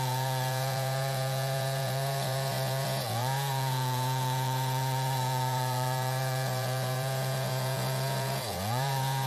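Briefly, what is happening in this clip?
Chinese-made two-stroke chainsaw running hard while cutting mahogany wood.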